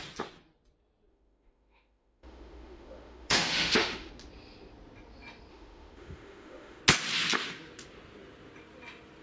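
Three suppressed rifle shots, about three and a half seconds apart, from an AR-15 in .223 Rem fitted with a Steel Horde QD-T titanium suppressor. Each shot is followed about half a second later by a second, weaker crack.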